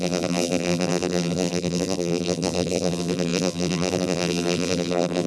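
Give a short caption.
A Gravity Group wooden roller coaster train running at speed over its wooden track, heard from on board as one steady, loud rumble.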